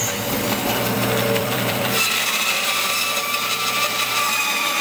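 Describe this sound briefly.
Rikon 14-inch bandsaw running.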